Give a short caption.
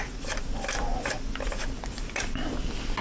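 Small Phillips screws being backed out of a padlock's metal housing with a screwdriver: irregular light metallic clicks and ticks, now and then a louder tap.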